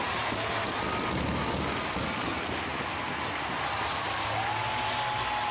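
Ballpark crowd cheering steadily after a home run.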